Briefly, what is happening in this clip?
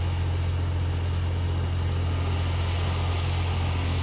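Truck engine running steadily, heard from inside the cab.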